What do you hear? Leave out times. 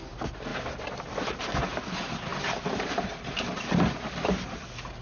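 Hands rummaging through a cardboard shipping box full of paintball vest pouches.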